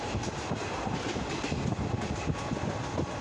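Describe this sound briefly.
Indian Railways passenger coach in motion, heard from inside by an open door: the steady rumble and rattle of the wheels on the track.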